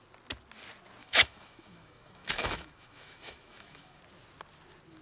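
Knife cutting through a raw taro corm: two sharp clicks within the first second and a half, then a short crunch about two and a half seconds in, followed by a few faint ticks.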